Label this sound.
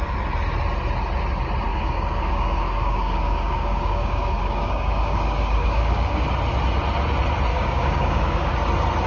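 vehicle engine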